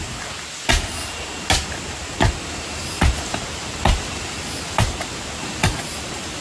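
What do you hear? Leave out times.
Steel shovel blade driven down into packed earth again and again, a sharp chop with each strike.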